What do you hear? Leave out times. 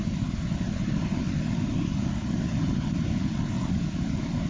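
Steady low rumble of room background noise, unchanging throughout, with no other distinct sounds.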